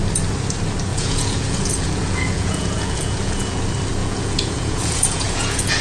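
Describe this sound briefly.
Chhena patties deep-frying in hot oil in a kadhai on a low flame: a steady sizzle with scattered small pops and crackles.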